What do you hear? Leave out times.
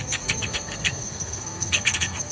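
Night insects trilling steadily.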